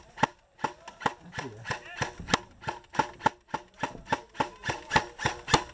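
Airsoft rifle firing single shots in a steady string of sharp clicks, about three to four a second.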